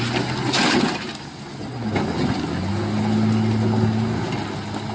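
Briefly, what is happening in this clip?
Heavy multi-axle diesel goods trucks labouring through deep mud, their engines revving up and down under load as they crawl forward.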